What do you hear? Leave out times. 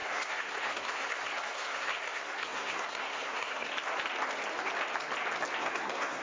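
A large crowd of schoolchildren applauding.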